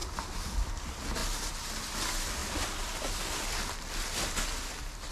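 Wind blowing on the microphone: a steady rushing noise with a low rumble underneath, and a few light knocks.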